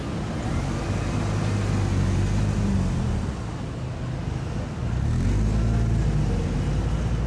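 Street traffic: the engines of motor vehicles running in the street, swelling twice as vehicles pass, the louder pass a little over four and a half seconds in.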